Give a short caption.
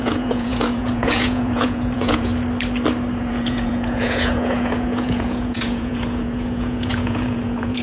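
Close-up chewing and biting of a mouthful of tam sua, Isan pounded salad with rice noodles, eaten by hand, with scattered sharp crunchy clicks.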